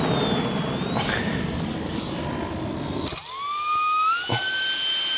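A steady hiss with a faint high whine, then about three and a half seconds in a high whine with several overtones rises in pitch and holds steady: the electric starter motor of a homemade miniature jet engine spinning its shaft up.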